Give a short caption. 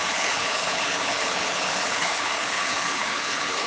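Handheld hair dryer running steadily, blowing warm air over a wet dachshund's coat, an even rushing noise with a faint steady whine.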